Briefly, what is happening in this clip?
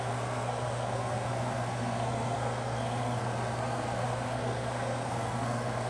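A steady fan-like machine hum.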